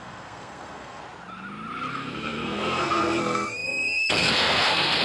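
A car engine note climbs in pitch and grows louder. About three and a half seconds in, tyres screech briefly, and then a loud crash noise follows and carries on to the end.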